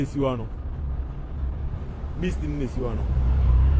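Low, steady rumble of city street traffic, swelling louder near the end as a vehicle passes.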